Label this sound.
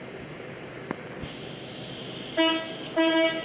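train horn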